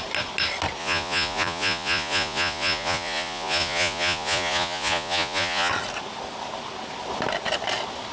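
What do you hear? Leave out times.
Hand hammer beating a red-hot steel shovel blade held in tongs on a flat stone anvil, the blade being forged to shape.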